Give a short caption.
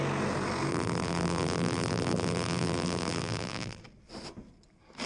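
Corded reciprocating saw (Sawzall) cutting through the metal of an air conditioner unit in three loud runs. The motor whine rises each time the trigger is pulled and falls as it is let go, over the rattle of the blade chattering in the metal.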